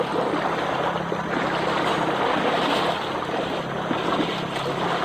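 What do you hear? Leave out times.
Wind on the microphone and lake water lapping at the shore, over a steady low engine drone.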